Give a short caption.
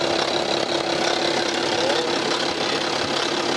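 BMW N57 3.0-litre diesel engine idling, recorded up close at the front of the engine, with a periodic clacking rattle in its running that the mechanic judges to be a stretched timing chain.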